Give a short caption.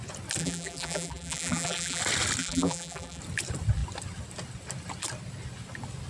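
Water sloshing and slapping against the hull of a small fishing boat, with scattered sharp knocks and clicks and a low steady rumble underneath.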